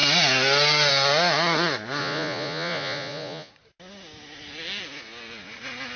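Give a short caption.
Dirt bike engines revving hard, rising and falling in pitch over a series of short clips.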